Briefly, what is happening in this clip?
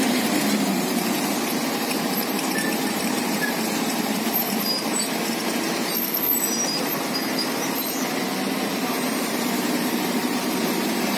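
Diesel engines of two crawler excavators, a Komatsu PC450 and a 350-class machine, running steadily under load as they pull and push a dead excavator's undercarriage.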